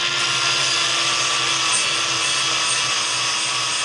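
Angle grinder with an abrasive disc running steadily against the end of an outboard crankshaft, grinding back a Speedi-Sleeve crank repair sleeve to trim it shorter.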